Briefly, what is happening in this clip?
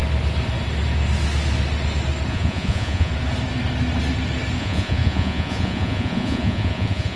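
Passenger railway coaches rolling along the track: a steady low rumble of wheels on rails.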